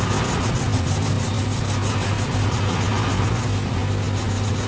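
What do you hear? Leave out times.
Crayon rubbing on paper in quick back-and-forth colouring strokes, a faint soft scratching.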